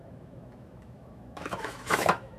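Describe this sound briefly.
Cardboard box and product packaging being opened and unpacked on a table: irregular rustling and scraping with sharp clicks and knocks.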